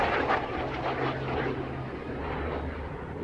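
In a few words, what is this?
jet aircraft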